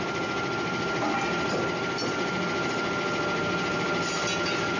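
Steady drone of heavy forge-shop machinery running, with a constant high whine over it and a few faint metallic clinks.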